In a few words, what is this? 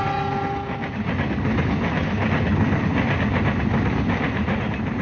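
train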